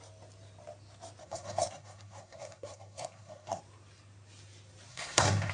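Knife slicing through a pan-fried crepe on a wooden cutting board, with faint crackling and scraping as the blade goes through, then a louder knock near the end.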